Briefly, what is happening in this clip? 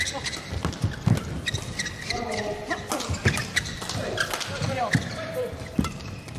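Fast badminton doubles rally: a quick run of racket strikes on the shuttlecock.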